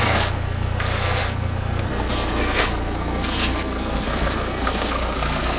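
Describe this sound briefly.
Hand snow brush sweeping snow off a car's windscreen and body in repeated short scraping strokes, over a steady low hum.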